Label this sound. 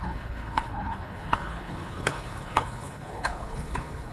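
clicks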